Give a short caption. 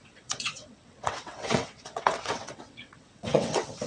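Cardboard snack boxes being handled and set down on a table: a run of irregular knocks, taps and scrapes.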